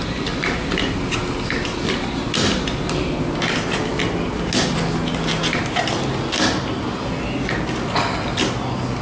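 Hand pop-rivet gun being squeezed on a pop rivet: a run of irregular metallic clicks, the sharpest about two and a half, five and six and a half seconds in.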